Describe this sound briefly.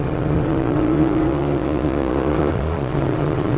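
Motorcycle engine running under way with wind rush on the rider's camera.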